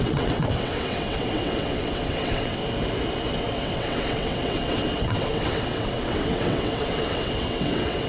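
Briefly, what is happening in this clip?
Steady fan hum with a faint high whine.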